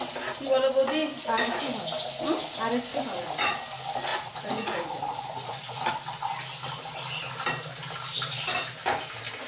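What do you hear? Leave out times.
A metal spatula stir-frying noodles in a pan, with irregular clicks and scrapes against the pan over a steady frying sizzle.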